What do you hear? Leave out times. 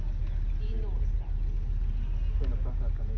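A steady low rumble of wind on the microphone, with faint, indistinct voices talking over it.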